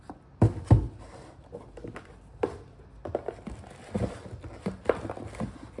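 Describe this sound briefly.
A corrugated cardboard shipping box is handled.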